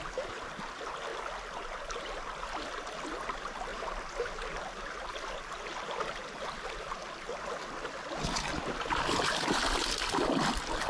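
Steady soft rush of the Owens River flowing past the bank. From about eight seconds in, a louder, rough noise with short crackles comes in over it.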